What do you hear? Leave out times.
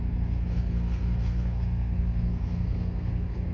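Shaving brush being worked over soap lather on the face, a soft continuous swishing while water is worked into a lather that is still a bit pasty, over a steady low hum.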